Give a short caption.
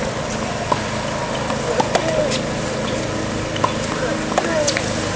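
Tennis balls struck with rackets in a drill: about a dozen short, sharp hits at irregular intervals, with brief voice sounds after several of them, over a steady low hum.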